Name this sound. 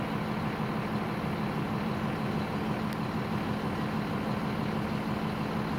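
crane engine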